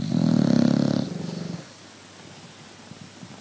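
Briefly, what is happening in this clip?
A dog snoring in its sleep.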